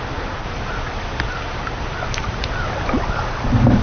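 Steady hiss of rain, with a few light ticks of drops, and low bumps near the end as the rod and camera are moved.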